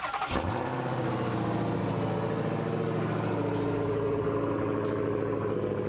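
Dodge Challenger SRT Hellcat's supercharged 6.2-litre V8 coming in suddenly and settling into a steady idle.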